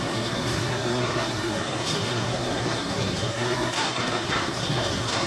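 Steady mechanical rumble with a faint hum, broken by a few short knocks. Near the end come quick footsteps as someone runs off across the floor.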